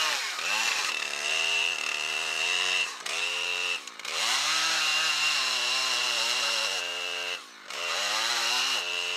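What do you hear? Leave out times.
Husqvarna two-stroke chainsaw at full throttle cutting into a large poplar trunk, its engine note dipping and climbing again many times.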